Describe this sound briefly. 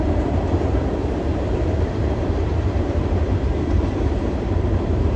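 A freight train's cars rolling past: a steady rumble of steel wheels on the rails.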